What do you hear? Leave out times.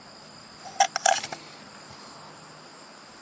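A steady, high chorus of insects.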